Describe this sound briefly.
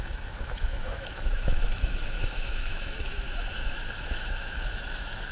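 Underwater sound picked up through a GoPro's waterproof housing: a low muffled water rumble with scattered clicks and knocks.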